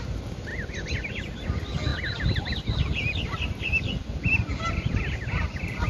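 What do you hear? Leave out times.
A brood of Canada goose goslings peeping, many short high calls overlapping almost without pause, among the adult geese.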